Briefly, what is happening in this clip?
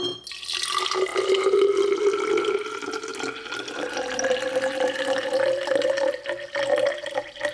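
Glass knocking and clinking as a tall glass cylinder is handled.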